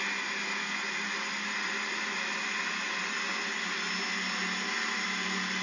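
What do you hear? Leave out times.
Kogan stand mixer's electric motor starting up and running, beating butter and sugar.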